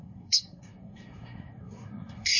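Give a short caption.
Lovebirds calling.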